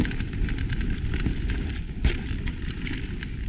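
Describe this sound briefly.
Mountain bike riding down a dirt singletrack.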